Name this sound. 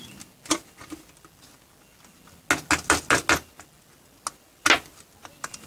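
desoldering pump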